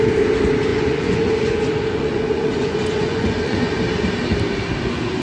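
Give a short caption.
PKP EP08 electric passenger locomotive pulling a train past.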